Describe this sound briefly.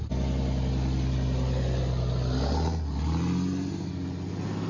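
Ram pickup truck's engine running at a steady low idle as the truck rolls slowly off a trailer.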